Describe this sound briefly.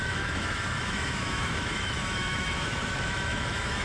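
IAME KA100 kart's 100cc air-cooled reed-valve two-stroke engine running hard at racing speed, its pitch climbing under acceleration and dropping back as the kart slows for corners, with a steady rush of wind and track noise.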